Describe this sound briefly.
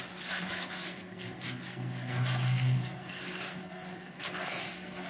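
Neoprene lens cover being worked onto a telephoto lens barrel by hand: soft rubbing and sliding of the fabric against the lens with scattered small taps and clicks.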